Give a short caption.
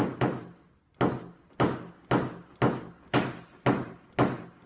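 Repeated sharp taps on a car's sheet-metal panel during paintless dent repair, each with a short ring. They come first in quick clusters of three or four.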